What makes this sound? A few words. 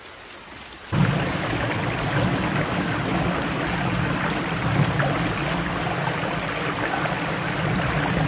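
creek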